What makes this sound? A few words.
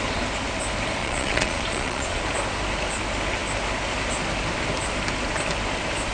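insect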